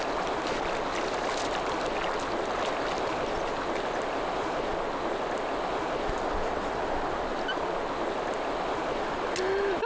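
Steady rush of river water flowing around a wader. A man's voice whoops briefly near the end.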